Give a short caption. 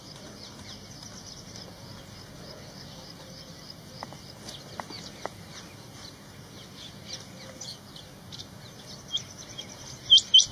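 Male rain quail calling.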